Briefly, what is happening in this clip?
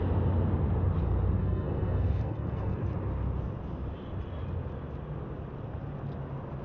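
Road traffic going by.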